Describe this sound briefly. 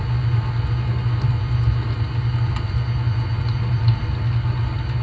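Electric tilt-head stand mixer running steadily, its beater churning a wet batter of melted butter, sugars and eggs.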